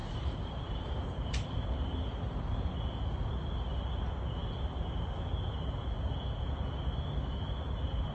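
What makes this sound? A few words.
night chorus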